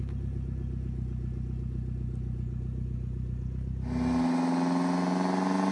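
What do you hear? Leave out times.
Saab 900 Turbo's turbocharged 2.0-litre straight-four, first idling steadily.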